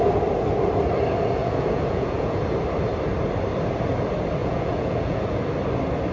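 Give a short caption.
Subway train running through a tunnel, heard from inside the car: a steady rumble of the moving train.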